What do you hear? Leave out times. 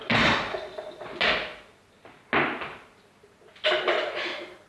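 Repeated jerks with a loaded barbell in bumper plates: sharp thumps and clanks as the lifter's feet strike the platform and the bar and plates rattle on each drive and catch. There are about seven separate impacts, each with a short ring.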